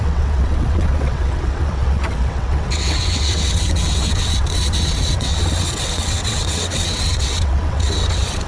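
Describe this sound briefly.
A small boat's outboard motor runs steadily at trolling speed with wind and water noise.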